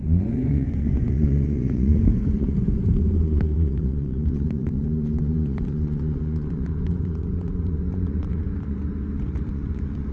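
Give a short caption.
Audi quattro cars running through the finish of an eighth-mile sprint.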